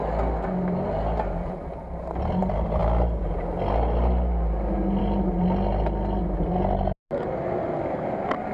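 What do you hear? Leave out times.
UAZ-469 off-roader's engine labouring under load through mud, its note rising and falling as the throttle is worked.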